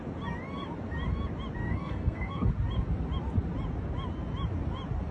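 Gulls calling: a steady run of short rising-and-falling notes, two to three a second, with a few longer rising calls in the first half, over a low rumbling noise.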